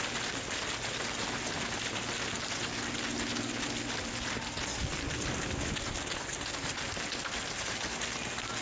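Footsteps of a large pack of runners on a gravel and grass path: a dense, continuous shuffle of footfalls with many irregular sharp ticks.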